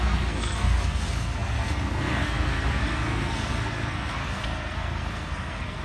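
Steady outdoor background noise, a low rumble under a hiss, with a brief rustle near the end as dry leaves are scooped up with cardboard and a dustpan.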